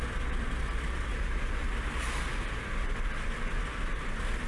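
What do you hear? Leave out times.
Road noise heard from inside a moving car: a steady low rumble of engine and tyres, with two brief swishes standing out.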